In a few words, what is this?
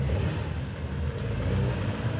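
car engine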